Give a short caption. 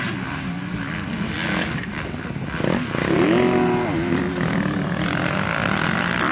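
MX2 motocross bike engines revving hard on a dirt track, the pitch climbing and dropping sharply again and again as the throttle is opened and shut through corners and jumps.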